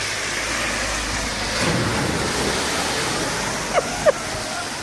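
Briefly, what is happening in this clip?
Heavy rain pouring onto a flooded street while a car drives through the standing water, its tyres hissing and throwing up spray.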